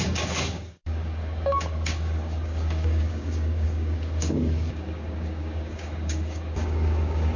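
A quick run of clicks from the new range hood's pull-cord switch, then, after a short break, scattered clicks and soft rustles of masking tape being pressed along the tiled wall. A steady low hum runs underneath throughout.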